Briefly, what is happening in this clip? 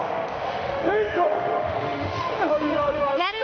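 A handball bouncing on a wooden sports-hall floor during play, with players' and spectators' voices calling out throughout, echoing in the large hall.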